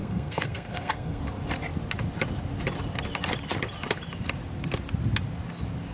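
Shuffling footsteps on dry leaf litter and twigs, with many small crackles and snaps scattered through.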